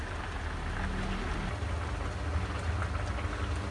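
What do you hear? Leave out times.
Barramundi in tomato sauce simmering in a stainless steel frying pan on an induction cooktop: a steady bubbling hiss over a low hum.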